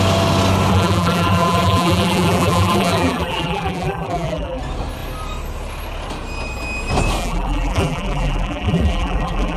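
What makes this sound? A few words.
garbage truck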